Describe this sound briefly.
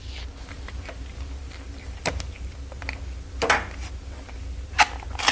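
Foam pipe insulation and tape being handled and wrapped around a pipe: scattered crinkling, rustling and a few sharp tearing sounds over a steady low hum.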